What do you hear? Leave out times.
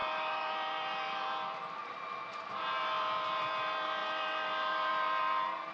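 Multi-chime diesel locomotive horn sounding two long blasts and a short one, the opening of the grade-crossing signal (long, long, short, long).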